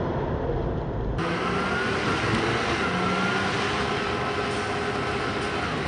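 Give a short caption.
Express bus running along its route: steady engine and road noise.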